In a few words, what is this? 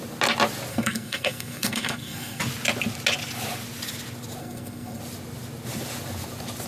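paint brushes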